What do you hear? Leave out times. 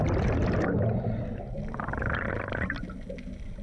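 Scuba diver breathing through a regulator underwater.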